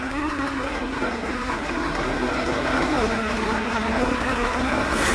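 Heavy tipper truck's diesel engine running steadily and growing louder. Just before the end, a sudden crackling burst as the raised tipper body touches an overhead power line and arcs.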